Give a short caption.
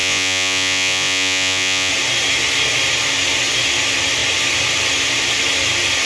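Countertop blender running steadily, puréeing toasted guajillo and ancho chilies with water.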